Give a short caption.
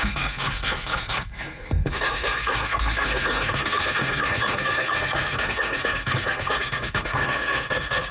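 Felt-tip marker scribbling quickly back and forth on paper, filling in a large area of colour.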